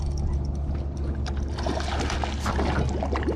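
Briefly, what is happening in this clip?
Water sloshing and splashing against a small fishing boat while a hooked trout is fought and brought in, with scattered small clicks and knocks over a steady low hum.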